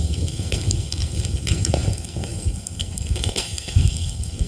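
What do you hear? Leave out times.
Wood fire and embers crackling with irregular sharp pops under lamb pieces grilling in a wire grill basket.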